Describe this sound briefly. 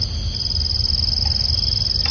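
Insects droning steadily at a high pitch.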